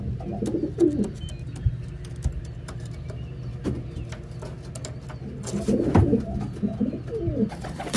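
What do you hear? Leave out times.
Racing pigeons cooing in clusters of repeated, wavering coos.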